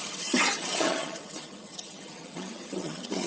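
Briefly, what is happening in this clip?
Steel spatula scraping and clinking against a steel pan and plate as cooked rice is scooped out and served: a few separate short clanks and scrapes.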